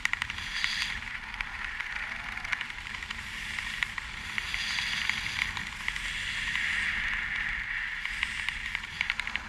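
Wind rushing over a helmet camera's microphone during descent under an open parachute: a steady rushing hiss with rapid crackling flutter that swells and eases every few seconds.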